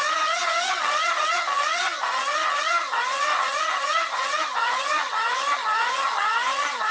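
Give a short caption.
Toyan Wankel rotary model engine running.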